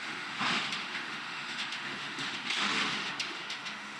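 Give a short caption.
Hydraulic excavator running steadily while its bucket crushes and drags a structure, with a string of sudden crunches, bangs and clattering debris.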